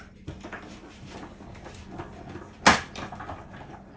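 Hand-cranked die-cutting machine being turned to feed the cutting plates and die through, a low, uneven grinding and creaking. A single sharp clack about three seconds in is the loudest sound.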